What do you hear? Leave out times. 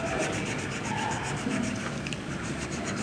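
Green crayon rubbing on a colouring-book page in quick back-and-forth strokes, faint and scratchy.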